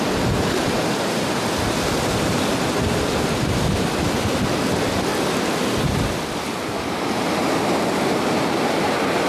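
Surf washing onto a sandy beach, with wind rumbling on a small clip-on microphone held in the open; the wind rumble eases about two-thirds of the way through.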